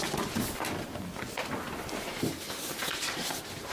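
Sheets of paper rustling and crackling as they are handled and sorted, a quick run of crackles in the first second and a half, then a few scattered ones.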